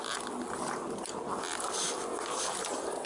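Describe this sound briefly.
Clothing and arms rubbing and scraping against a police body-worn camera's microphone during a close physical struggle, with a few sharp clicks.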